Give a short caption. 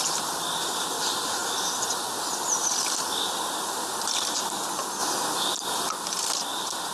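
Great tit bathing in a shallow plastic tray of water: many short splashes, flicks and taps against the plastic, scattered irregularly and sometimes in quick clusters, over a steady background hiss.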